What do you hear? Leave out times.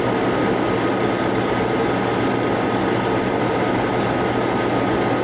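Steady whirr of a small electric fan running with a constant high whine, and faint scattered light clicks from a metal tool scraping at a phone board part.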